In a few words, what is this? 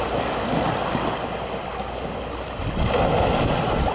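sea waves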